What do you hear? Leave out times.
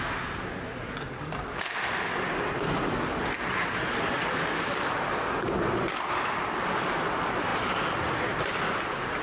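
Ice hockey skate blades scraping and carving across the ice, with sharp clacks of sticks and puck several times through it.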